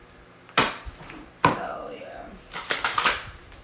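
A deck of oracle cards being shuffled by hand, the cards slapping and clattering against each other: two sharp slaps about a second apart, then a quick rattle of cards near the end.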